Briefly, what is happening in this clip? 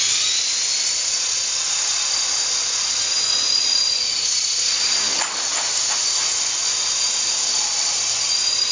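Small radio-controlled helicopter's motor and rotor blades running with a high whine, its pitch gliding up and down as the throttle changes.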